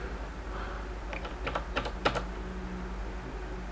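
Computer keyboard keystrokes: a quick run of about six key clicks starting about a second in, then nothing but low room hum.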